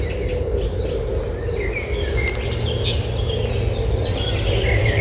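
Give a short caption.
Several songbirds singing and chirping at once, a busy spring bird chorus of short trills and chirps throughout, over a steady low rumble.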